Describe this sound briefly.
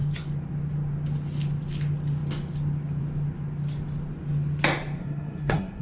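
A knife slicing and scraping through the sinew and fat cap on elk meat, in short, scattered strokes, with gloved hands handling the meat. A steady low hum lies under it.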